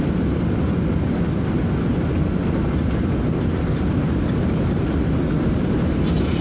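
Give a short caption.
Boeing 777-200 cabin noise on final approach, heard from a window seat over the wing: a steady low rumble of the engines and air rushing past the extended flaps.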